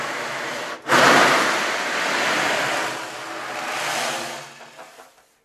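Ocean drum, BBs rolling across a goat-skin head in a steady surf-like wash. About half a second in, a sudden loud crash as the drum is tipped and the BBs rush across the skin like a breaking wave. The rush then dies away, with a smaller swell before it fades out near the end.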